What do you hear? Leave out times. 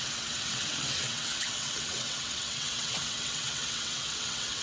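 A soapy sponge squeezed and squished in a sink of foamy water under a running faucet: a steady watery hiss with a few small clicks.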